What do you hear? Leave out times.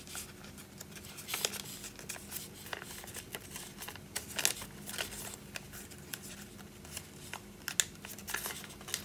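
A sheet of origami paper being folded and creased by hand: faint papery crinkling with many short, sharp crackles scattered throughout. A faint steady low hum lies underneath.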